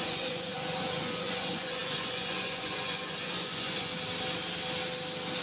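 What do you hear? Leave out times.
Plastic pelletizing line running: the dewatering unit and its electric motors give a steady hum and whine, under a dense hiss of freshly cut PP granules pouring from the chute into a steel bin.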